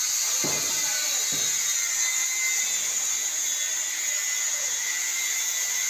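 Angle grinder with an abrasive cut-off disc cutting through steel rebar: a steady, high-pitched whine over a grinding hiss.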